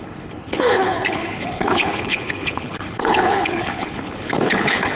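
Tennis rally: sharp racket-on-ball strikes about once every second and a bit, several followed by a short falling grunt from the player.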